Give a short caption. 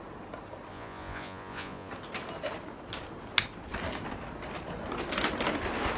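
Lighter clicks and small scrapes while the solid-fuel burner of a Mamod SP4 toy steam engine is being lit.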